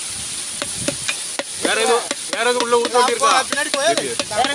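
Knife chopping and mincing cooked tuna in a large metal pot, sharp strokes at about three a second. People talk over the strokes from about two seconds in.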